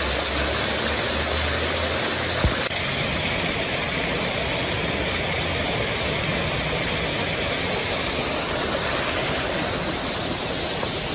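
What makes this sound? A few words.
waterfall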